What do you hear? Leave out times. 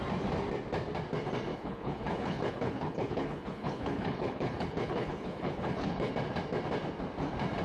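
Tokyo Metro 07 series electric commuter train pulling away and accelerating past.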